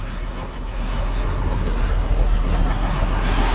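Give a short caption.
Motorized outrigger fishing boat (bangka) under way: a steady engine drone with water rushing past the hull and wind on the microphone.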